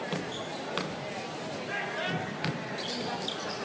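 A basketball bounced a few times on a hardwood court in a free-throw routine, each bounce a sharp knock, over the murmur of a large arena crowd.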